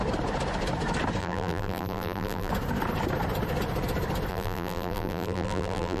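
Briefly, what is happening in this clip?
15-inch-gauge steam locomotive River Mite running along the line with a steady rumble.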